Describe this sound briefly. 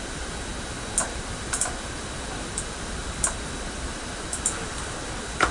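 Scattered clicks of a computer mouse and keyboard during editing work.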